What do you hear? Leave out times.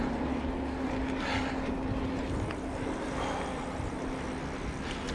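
Wind rushing over a bicycle-mounted action camera while riding beside road traffic.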